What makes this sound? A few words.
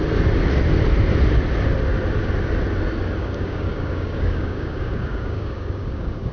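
scooter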